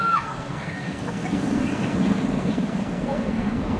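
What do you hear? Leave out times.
Intamin launched roller coaster train rolling past on its track.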